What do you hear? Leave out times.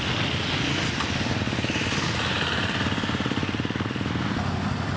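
ATV engines running steadily, mixed with people talking.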